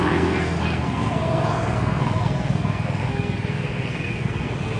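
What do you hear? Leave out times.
A steady low engine drone runs throughout, with faint, indistinct voices over it.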